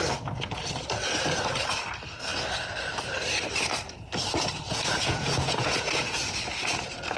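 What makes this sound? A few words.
paper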